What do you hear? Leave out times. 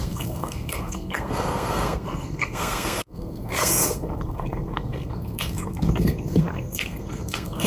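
Close-miked eating sounds: a person chewing and biting food with wet mouth clicks and small crunches, with a few louder, longer bursts.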